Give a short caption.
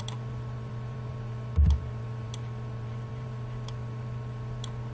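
Scattered computer mouse and keyboard clicks over a steady low electrical hum.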